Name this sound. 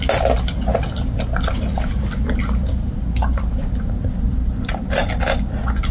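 dog chewing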